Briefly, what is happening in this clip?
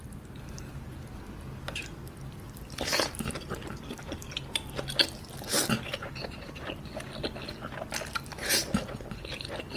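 Close-up eating sounds of a person chewing saucy tteokbokki (chewy rice cakes and fish cake), with scattered short, sharp wet mouth sounds.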